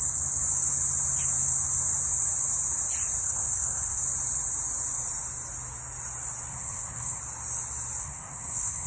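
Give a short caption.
Rhinoceros beetle hissing, a high-pitched hiss that goes on and swells and fades in level.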